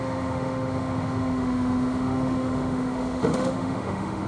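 Wheeled excavator's diesel engine running steadily while it works, with a single clank about three and a half seconds in; the engine note shifts slightly soon after.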